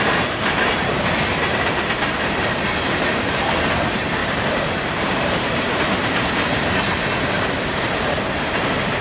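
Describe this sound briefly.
Freight train cars rolling past on the rails, their wheels clicking over rail joints. The rolling is softer for the first part.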